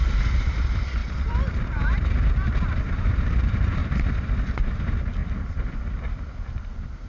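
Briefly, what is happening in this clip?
Heavy wind noise buffeting the microphone of a moving car.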